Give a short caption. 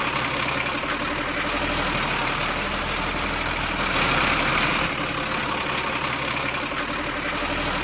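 Truck engine running steadily, laid over footage of a push-along plastic toy truck that has no motor of its own.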